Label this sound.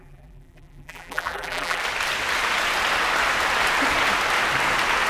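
applause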